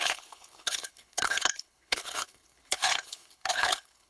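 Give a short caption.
Small hand hoe chopping and scraping into wet, stony soil.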